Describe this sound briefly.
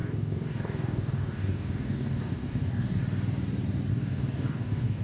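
A steady low engine rumble, with faint voices above it.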